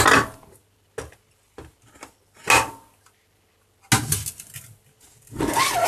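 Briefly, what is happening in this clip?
Plastic clicks, snaps and knocks from a Scarlett SC-1081 vacuum cleaner's tight-fitting plastic cover being pried loose with a screwdriver and its housing being handled. The sharp sounds come irregularly.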